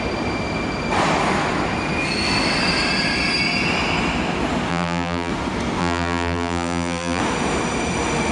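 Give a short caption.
Moscow Metro train braking into the station.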